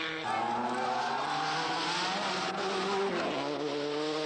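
Rally car engine running hard at full throttle on a gravel stage, its note dropping and climbing as it changes gear.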